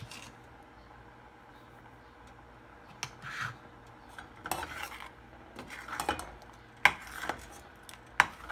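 Metal spoon stirring thick gravy in a stainless steel saucepan. It clinks and scrapes irregularly against the pan, with several sharp clinks in the second half.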